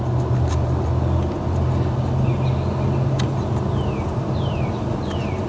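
Steady low engine rumble, as of a motor vehicle running close by, with a series of short high falling chirps in the second half.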